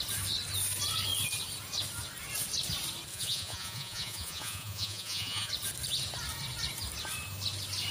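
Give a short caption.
Birds chirping and calling, many short calls overlapping throughout.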